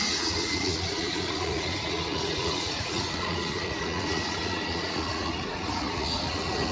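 13-die aluminium rod breakdown (RBD) wire drawing machine running: a steady mechanical rumble and whir of its capstans, with a thin steady high whine over it.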